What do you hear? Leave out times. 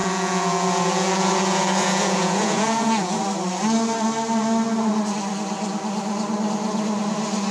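Tarot X6 hexacopter's six motors and propellers droning in flight, a steady multi-toned hum whose pitch bends up and down several times as the motor speeds change.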